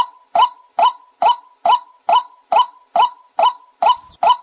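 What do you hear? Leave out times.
White-breasted waterhen calling.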